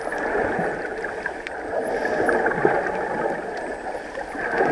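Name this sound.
dolphin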